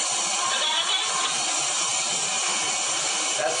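A hookah dive air compressor runs steadily, feeding air into the sealed wooden hull for its pressure test, heard inside as a constant hiss and drone.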